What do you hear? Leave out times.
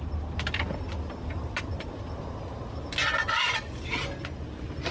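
Small wood fire crackling with scattered sharp pops.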